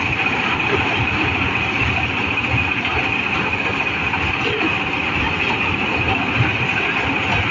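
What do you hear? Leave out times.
Mobile corn sheller running steadily under load, its diesel engine and threshing drum working as whole unhusked corn ears are fed through it.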